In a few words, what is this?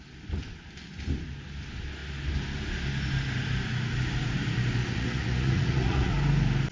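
vehicle engine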